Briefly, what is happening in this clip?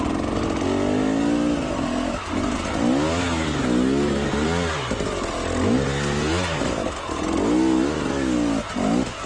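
Dirt bike engine revved up and down over and over in short rises and falls as the bike picks its way over a rocky trail.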